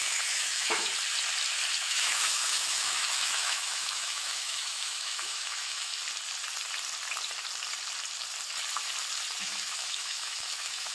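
Shingi (stinging catfish) frying in hot mustard oil in a kadai: a steady sizzle, loudest in the first few seconds after the fish go in and then easing a little, with a few light pops.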